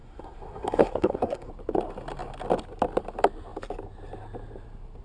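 Irregular sharp clicks and knocks of close handling, bunched between about one and three and a half seconds in, over a low steady rumble.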